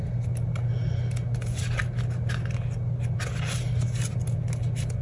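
Paper sticker-book pages being turned and handled: scattered short rustles and light flicks of the sheets, over a steady low hum.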